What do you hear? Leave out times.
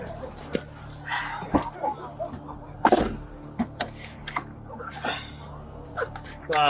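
Body-camera audio of indistinct, unintelligible voices with scattered clicks and knocks from handling inside a car at its open door.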